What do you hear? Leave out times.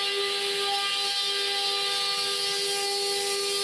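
4-axis CNC router's spindle whining at a steady pitch while its bit carves a wooden log, with a hiss of cutting wood that rises and falls as the tool moves.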